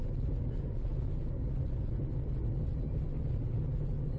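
Steady low rumble of a car on the move: engine and road noise as picked up by a dash camera.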